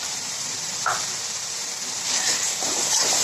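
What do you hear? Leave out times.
Ground onion, garlic, ginger and chilli paste sizzling in hot oil in a pan, a steady frying hiss.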